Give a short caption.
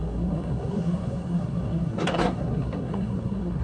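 JCB backhoe loader's diesel engine running steadily while the backhoe arm digs soil and rock. A few short sharp knocks of the bucket and arm are heard.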